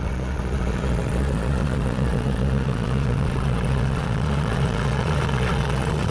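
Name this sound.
diesel locomotive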